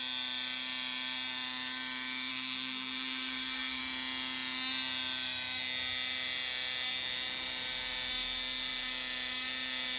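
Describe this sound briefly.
1980 GMP Cricket model helicopter's small glow engine and rotors running steadily as it hovers: a constant buzz with a high whine that wavers up and down.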